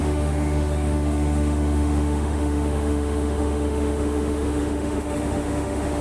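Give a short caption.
Combine harvester running at close range while harvesting wheat: a loud, steady drone of its engine and working machinery.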